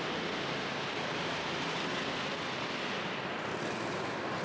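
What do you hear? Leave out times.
Go-kart engines running around an indoor track, merging into a continuous, echoing din that swells and eases a little as karts pass.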